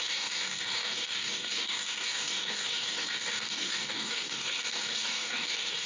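Halved onions, shallots and thick slices of young ginger sizzling in very hot vegetable oil as they char: a steady hiss with fine crackling.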